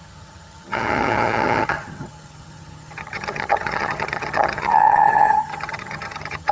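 Off-air television audio on an old videotape recording: a faint hum, a brief burst of noise, then a run of crackling clicks with a short steady beep about five seconds in. The sound cuts off abruptly just before the end as the recording stops.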